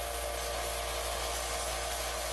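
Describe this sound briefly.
Small 1-inch bench belt sander running steadily while a wooden handle is held against the moving belt and ground, the abrasive belt rubbing on the wood over the motor's steady hum.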